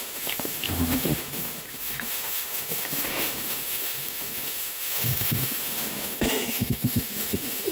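Oxford Sandy and Black piglets grunting as they scurry through straw bedding, with the straw rustling throughout. Near the end comes a quick run of short grunts.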